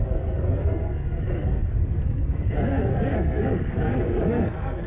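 RC scale crawler (Jeep Cherokee XJ on an Axial SCX10 II chassis, 540 brushed motor) driving, its motor whine rising and falling several times with the throttle from about three seconds in, over a steady low rumble.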